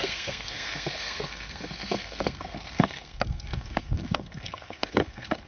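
Water poured from an upturned plastic bottle into a pot of chopped vegetables. It is a steady splashing rush for about two seconds, then breaks into uneven glugs and splashes as the bottle lets air in.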